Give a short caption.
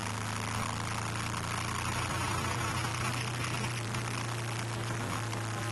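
A vehicle's engine running steadily at road speed, heard from on board, with road and wind noise. It is loud and unchanging.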